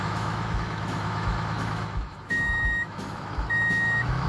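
A heavy vehicle's engine running steadily, with a reversing alarm beeping twice in the second half, each beep about half a second long.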